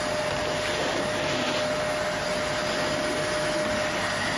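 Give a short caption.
Bagless canister vacuum cleaner running steadily, its floor brush worked over a wooden floor, with a steady whine above the rush of air and a few light clicks.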